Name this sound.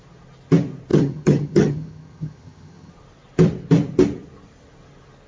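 milk pitcher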